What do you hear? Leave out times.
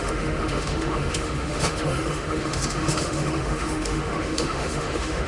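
Water from a tap running steadily into a bathroom sink, with a few faint ticks.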